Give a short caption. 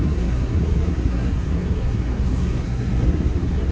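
Steady low rumble of a vehicle engine running, heard from inside the cabin.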